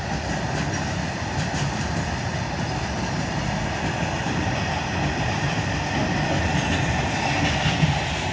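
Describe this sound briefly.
A long freight train of covered goods wagons rolling past at speed: a steady rumble and rattle of wheels on the rails.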